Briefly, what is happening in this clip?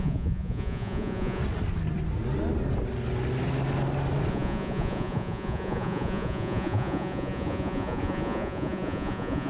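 Jeep Cherokee KJ's engine working hard as the SUV pulls through deep mud.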